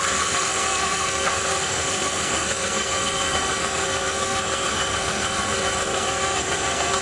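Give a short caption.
Log bandsaw mill running and cutting rubberwood: a steady machine hum under the harsh hiss of the blade in the wood.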